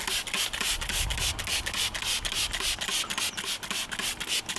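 Hand trigger spray bottle squirted again and again, a quick run of short hisses, with jacket fabric rustling close by.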